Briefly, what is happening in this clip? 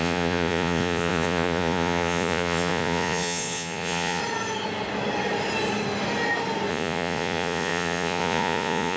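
Double-stack intermodal container cars rolling past at close range: steel wheels rumbling and clattering on the rails, with a wavering wheel squeal over the top.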